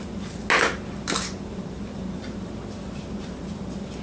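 Spice containers handled while seasoning a pork shoulder: one sharp click just under a second in, then a brief shake of seasoning half a second later, followed by faint small handling sounds.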